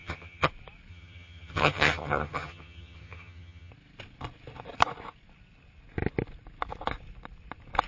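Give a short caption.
Irregular sharp knocks and clicks from a handheld GoPro being carried and handled.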